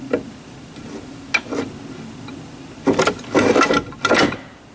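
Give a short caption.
Wooden transom board knocking and scraping against the fiberglass boat hull as it is set into place: a few scattered knocks.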